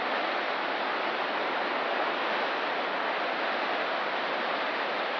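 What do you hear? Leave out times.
Ocean surf washing steadily, an even hiss with no single breaking wave standing out.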